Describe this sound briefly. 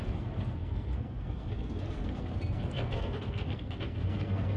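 Manx Electric Railway Winter Saloon tramcar running along the line, heard from inside the wooden saloon.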